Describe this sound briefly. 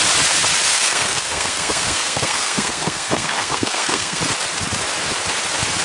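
Splitboard moving over snow.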